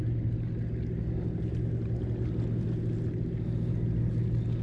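An engine running steadily with an even, low hum.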